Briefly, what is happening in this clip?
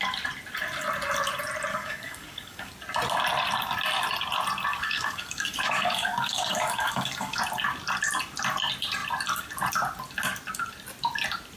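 A metal spoon stirring and pressing wet blended parsley pulp in a small metal sieve, straining the juice into a stainless steel bowl: a scratchy, squelching noise with many small clicks.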